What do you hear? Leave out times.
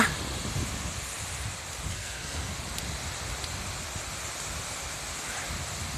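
Wind and small waves washing onto a sandy shore.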